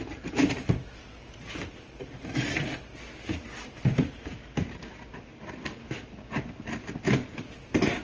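Utility knife slicing packing tape on a cardboard box, with irregular scrapes, taps and rustles as the box is turned and handled.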